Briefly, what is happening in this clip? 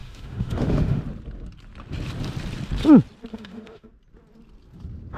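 Dwarf honeybees buzzing around the nest amid bursts of noise.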